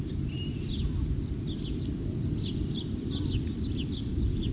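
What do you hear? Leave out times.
Small birds chirping, with many short, quick calls repeating over a steady low rumble.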